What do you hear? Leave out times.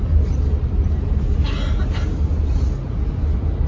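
Steady low road and engine rumble inside a moving vehicle's cabin as it drives along city streets and over a bridge.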